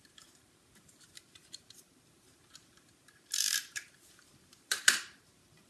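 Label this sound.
tape runner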